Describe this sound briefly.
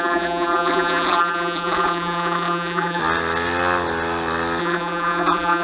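DLE 111 twin-cylinder two-stroke gasoline engine of a 107-inch Pilot Edge aerobatic RC plane running, its pitch rising and falling constantly as the throttle is worked through low 3D hovering manoeuvres.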